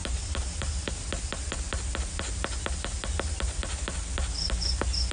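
A stylus tip clicking rapidly on an iPad's glass screen, about five or six fairly even clicks a second, as a sketch is scrubbed out with the eraser tool.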